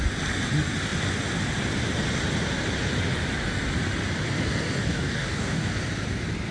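Surf from a rough sea washing onto a sandy shore, a steady rush, with wind buffeting the microphone.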